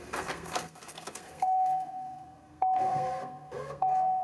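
2008 Chevy Equinox's in-car warning chime dinging, about four dings roughly a second apart, each a single clear tone that fades away. Rustling and clicks come first.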